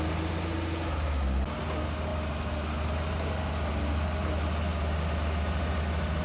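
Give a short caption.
Bulldozer's heavy diesel engine running steadily, its pitch shifting and dipping briefly a few times as the load changes.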